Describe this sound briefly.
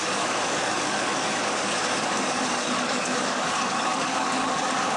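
Atlas 10-inch turret lathe running steadily, its spindle turning half-inch steel bar while the tools cut a V-groove bevel and part the piece off.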